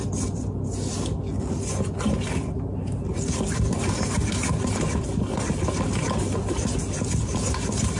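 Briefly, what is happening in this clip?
A utensil stirring and scraping wet cookie batter of creamed butter, sugar and egg by hand in a stainless steel mixing bowl, with small irregular ticks against the metal.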